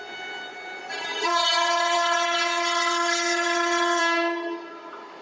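Horn of a WAP7 electric locomotive sounding one long, steady single-pitch blast of about three seconds, starting about one and a half seconds in.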